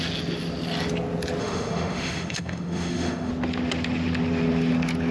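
Steady low hum of a bass boat's electric trolling motor, with the handling noise of a baitcasting reel being cast and reeled in, and a single sharp click about two seconds in.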